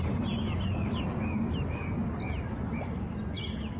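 Outdoor ambience of songbirds chirping: many short, quick chirps and whistles over a low steady rumble, growing a little fainter toward the end.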